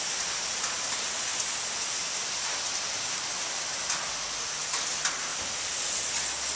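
Steady rain falling on an umbrella held close by, loud, with a sharper tick of a single drop here and there.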